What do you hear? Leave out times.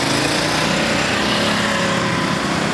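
Several quad ATV engines running.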